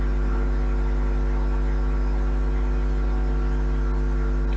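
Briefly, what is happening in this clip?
Steady electrical mains hum, a low drone with a stack of fainter, higher hum tones above it, unchanging throughout.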